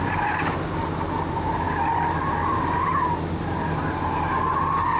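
Tyre squeal from a car being pushed through the cone course, a wavering squeal that comes and goes and is loudest near the end. Under it, the steady low idle of a Ford Mustang's 5.0 V8.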